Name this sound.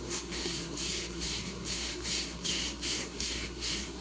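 marker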